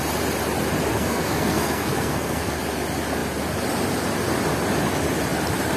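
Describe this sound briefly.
Rough, wind-driven surf washing against a concrete jetty and breaking over a rock breakwater.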